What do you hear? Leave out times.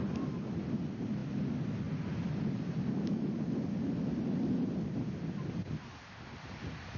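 Wind buffeting the camcorder's microphone.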